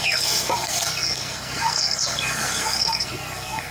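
Birds chirping and calling: short high notes and quick little glides repeated every second or so, over a steady low hum.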